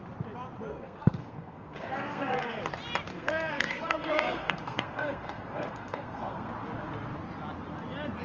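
Several men's voices shouting and cheering as a goal goes in, loudest a couple of seconds after it and then dying down. Just before the shouting, there is a single sharp thud of a football being struck.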